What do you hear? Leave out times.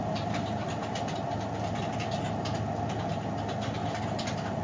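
A steady background hum with faint, irregular clicks scattered through it, the light taps of a plastic stylus on a PDA's touchscreen.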